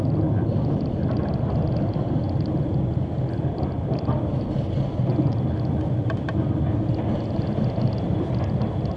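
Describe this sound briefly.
21-inch gauge miniature locomotive 6203 'Princess Margaret Rose' running on its track.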